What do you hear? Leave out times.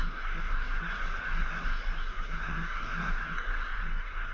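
Wind rushing over an action camera's microphone on a fast downhill drift-trike run, mixed with the steady rolling hum of the trike's hard plastic rear wheels on asphalt.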